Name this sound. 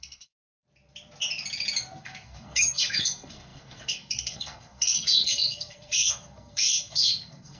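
lovebird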